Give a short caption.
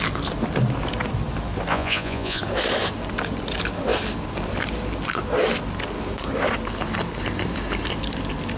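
Close-miked eating sounds: instant noodles slurped and chewed, with wet mouth clicks and smacks.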